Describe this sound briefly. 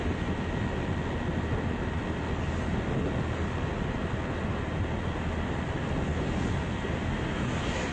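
Wind rushing over the microphone of a moving motorbike, with the bike's engine humming low and steady underneath and a thin steady whine that comes and goes.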